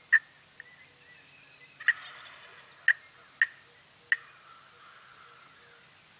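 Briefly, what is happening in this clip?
Turkey yelps.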